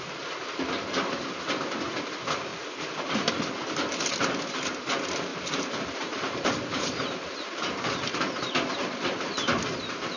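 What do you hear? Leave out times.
A spoon beating eggs in a small ceramic bowl.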